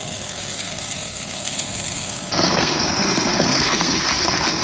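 Dry red lentils pouring into a plastic colander with a steady patter. About two and a half seconds in, a tap is turned on and water runs onto the lentils in the colander, rinsing them.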